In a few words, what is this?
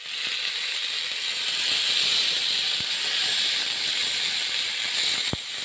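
frying fish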